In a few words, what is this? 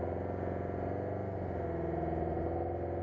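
car engine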